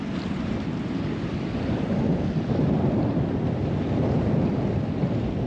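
Wind buffeting the microphone in steady gusts over the wash of choppy sea water.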